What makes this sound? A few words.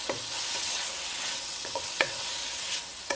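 stir fry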